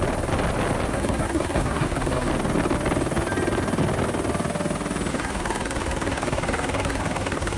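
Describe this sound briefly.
Turbine helicopter running close by, loud and steady.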